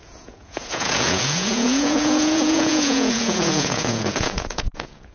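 Golden Dragon 'rose' ground-spinner firecracker going off: a loud hissing rush starts about a second in, with a tone that rises and then falls in pitch. It ends in a few sharp crackles and a bang about five seconds in.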